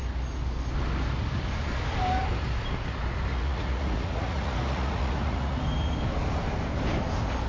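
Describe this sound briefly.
Steady vehicle road noise with a heavy, constant low rumble.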